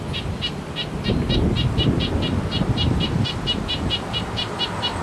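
A small bird calling a fast, even run of short high notes, about five a second, over a low rumble.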